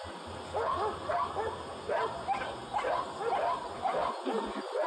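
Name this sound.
dog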